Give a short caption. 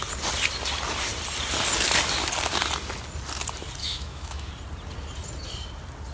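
Outdoor birdsong: many small birds chirping and chattering in short repeated calls, over a low steady rumble.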